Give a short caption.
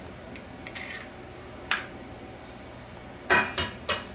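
Eggs tapped and cracked on the rim of a stainless steel mixing bowl.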